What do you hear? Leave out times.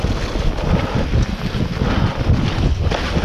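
Wind rushing over the camera's microphone as an enduro mountain bike rides fast down a leaf-covered forest trail, with tyre noise on the dirt and frequent clicks and knocks of the bike rattling over bumps.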